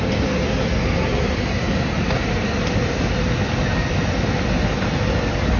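Steady outdoor city ambience: a constant low rumble under an even hiss, with no distinct events.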